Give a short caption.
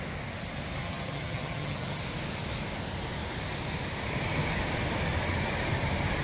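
Steady rushing of water over the cascades of Todoroki Falls, a dense hiss with no pitch.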